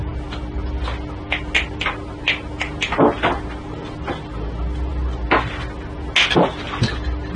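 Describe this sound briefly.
Scattered clicks and snaps of hand tools on coax cable ends as connectors are fitted.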